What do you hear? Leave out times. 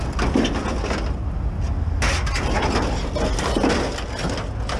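Scrap sheet metal and paper being handled: repeated crinkling, scraping and clattering at irregular moments, over a steady low rumble.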